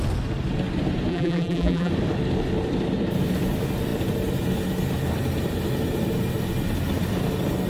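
Steady low rumble of the Nyiragongo lava lake, its churning surface and lava fountain spattering.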